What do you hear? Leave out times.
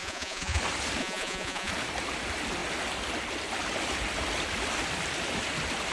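Fast-flowing river rushing steadily over its rocky bed.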